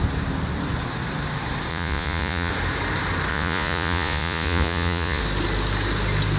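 Street traffic noise: a steady low rumble and hiss of road vehicles, swelling as a vehicle drives past about four seconds in.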